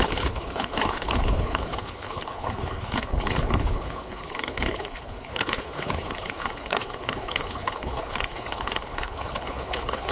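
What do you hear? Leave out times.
Motorbike engine running at low speed along a rough dirt track, with frequent rattles and knocks as the bike jolts over the bumps.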